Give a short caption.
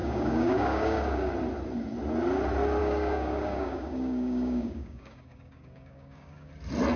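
Alfa Romeo 33 sports-prototype racing engine running at a lumpy idle and blipped again and again, each rev rising and falling, as the car pulls out onto the pit lane.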